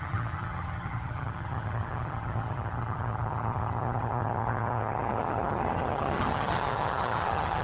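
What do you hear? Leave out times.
Road vehicles passing by several times, each swelling and fading, over a steady low engine rumble.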